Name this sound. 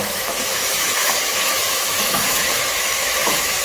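frying onions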